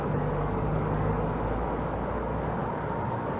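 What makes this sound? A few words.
ambient noise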